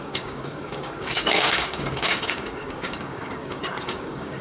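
Thin metal rod scraping and clinking against the steel pins of a bending jig as it is worked around them, with a louder rasping scrape about one and a half seconds in and a shorter one soon after, among small scattered clicks.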